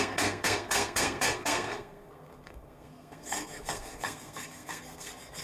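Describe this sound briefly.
Steel wire brush scrubbed back and forth across a steel plate, brushing slag and spatter off a fresh weld.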